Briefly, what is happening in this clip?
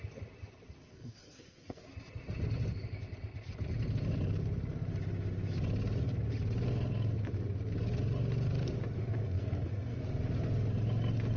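Golf cart driving along a rough dirt trail, its motor giving a low steady hum that swells and eases as it speeds up and slows.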